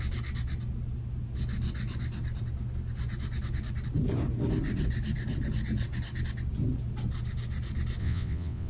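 Felt-tip marker colouring on paper: quick back-and-forth scribbling strokes in stretches of a second or two, with short pauses between them.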